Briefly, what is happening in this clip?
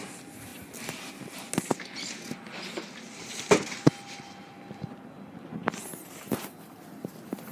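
Scattered knocks, taps and rustles of footsteps and handheld-camera handling noise as someone walks.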